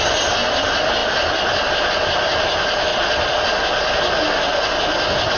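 Steady running noise of gauge 1 model trains on a large layout: an even rolling and motor hum with no single event standing out.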